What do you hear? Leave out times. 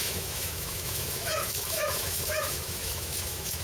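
Five-week-old puppies giving short, high-pitched play yips.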